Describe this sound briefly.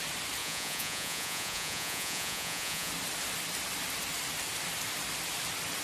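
Heavy rain pouring onto wet asphalt: a dense, steady hiss of drops splashing on the paved surface, with no let-up.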